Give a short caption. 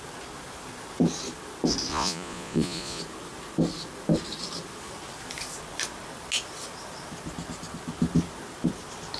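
Marker pen drawing on a whiteboard.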